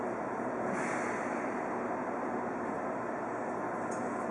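Steady running noise of a Seibu Shinjuku Line electric commuter train heard inside the driver's cab as it starts off from the platform, a low hum and hiss with faint steady tones. A brief hiss rises about a second in.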